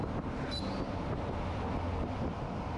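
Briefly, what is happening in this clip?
Road and traffic noise heard from a moving vehicle: a steady low rumble with wind and tyre noise.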